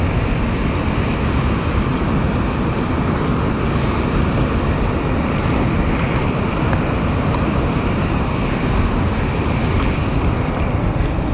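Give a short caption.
Steady rushing of water pouring out of a concrete dam outlet into the pool below, with wind buffeting the microphone.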